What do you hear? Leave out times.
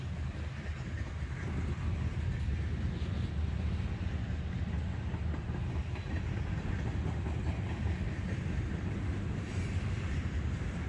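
Loaded freight cars of a trash train rolling past at close range: a steady low rumble and clatter of steel wheels on rail.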